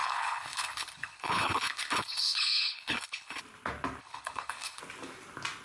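Two Jack Russell terriers moving about on a fabric dog bed, with light scuffing, small ticks and chewing sounds. About two seconds in comes one short, sharp sound, the loudest thing heard.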